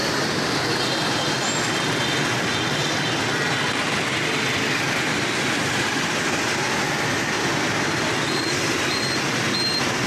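Steady rush of motorbike traffic and wind noise, heard while riding along a city street among other motorbikes. From about two-thirds of the way in, a faint high beep repeats about twice a second.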